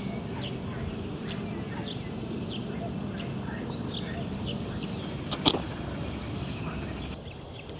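Birds chirping in short high calls, repeated about every half second to a second over a steady low background noise, with one sharp click a little past the middle.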